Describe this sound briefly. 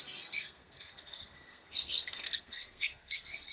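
A flock of caged lovebirds chirping and chattering, with many short, high calls overlapping almost without a break.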